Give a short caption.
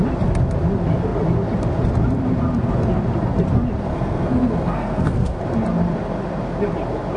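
Voices talking continuously over the steady rumble of a car driving at road speed.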